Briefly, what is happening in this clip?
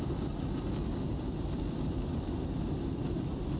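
Steady roar of an Airbus A320-family jet airliner's engines and airflow, heard inside the cabin in cruise or descent.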